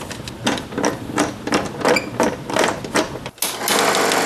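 Irregular metal clicks and scrapes of a socket driver working a screw in the case of a Bell & Howell 1574 16mm film projector. Near the end a couple of sharp switch clicks, then the projector's motor starts and runs with a steady hum on its newly fitted drive belt.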